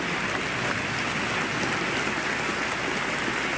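Sustained applause from a large standing audience in a legislative chamber, a dense, steady clapping.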